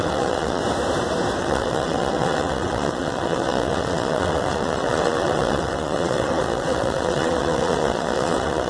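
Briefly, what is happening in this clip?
CSX diesel-electric locomotive running close by: a steady, loud engine noise with no break, faint tones coming and going within it.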